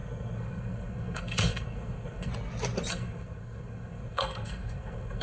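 Several sharp clicks and light knocks of a soldering gun and small parts being handled on a workbench, the loudest about one and a half seconds in and a dull thump near the end, over a low steady hum.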